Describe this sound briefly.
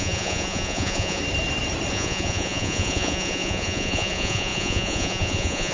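Ganges river in flood rushing over submerged ghat steps: a steady, even rush of fast-moving water, with a steady high-pitched tone above it.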